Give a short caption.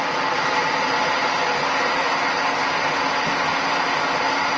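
Electric countertop blender motor running steadily at full speed, whirring as it blends milk and yogurt into lassi.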